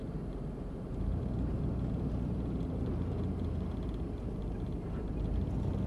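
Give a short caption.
Car driving on a dirt and gravel road, heard from inside the cabin.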